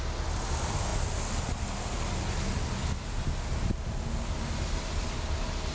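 Steady wind noise buffeting the microphone over the low rumble of a diesel freight train still far off and approaching.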